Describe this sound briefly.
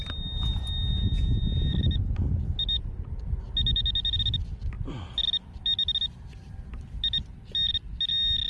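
Garrett Pro-Pointer pinpointer sounding its alert: a high steady tone that switches on and off in stretches of varying length, sometimes pulsing quickly, as the probe is worked around the hole over a buried target, a square pull tab.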